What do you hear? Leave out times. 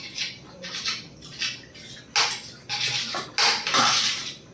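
Spoons scraping and clinking against plates as curry-soaked parotta is cut up.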